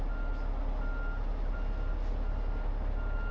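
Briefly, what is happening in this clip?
Heavy rotator tow truck's diesel engine running steadily as it works the boom.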